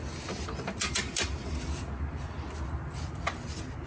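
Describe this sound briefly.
Click-type torque wrench on a front chassis brace bolt of a Porsche Boxster 986.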